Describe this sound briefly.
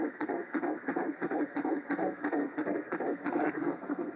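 Fetal heartbeat played as pulsed-wave Doppler audio by a Voluson S6 ultrasound machine, at 11 weeks 5 days of pregnancy.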